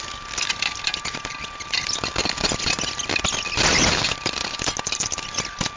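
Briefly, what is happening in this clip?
Wrench and hand tools clanking and scraping on the steel of an old forage-harvester head as it is taken apart: a string of sharp metal knocks with two longer rasping bursts.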